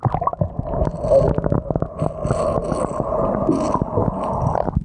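Muffled underwater sound picked up by a submerged action camera: a steady dull drone with many irregular clicks and knocks as water moves against the camera housing.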